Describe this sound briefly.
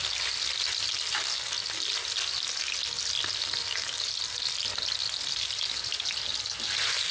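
Bite-sized minced snake meat patties sizzling and crackling as they fry in hot oil in a pan.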